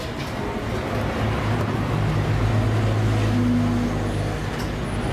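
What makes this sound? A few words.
traffic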